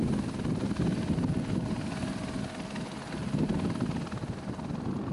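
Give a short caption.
Light helicopters running.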